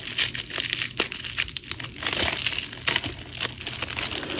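Clear plastic treat bag crinkling as fingers work its tied knot loose and slide it off: a run of irregular small crackles.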